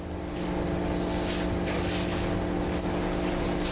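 A steady low hum made of several even tones, over a layer of hiss, holding at one level throughout.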